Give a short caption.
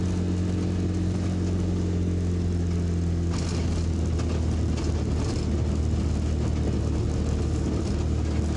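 Polaris Ranger 570 Crew side-by-side's single-cylinder engine running as it plows snow.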